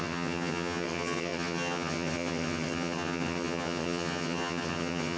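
A room fan running steadily: a constant, even whoosh with no change in pitch or speed.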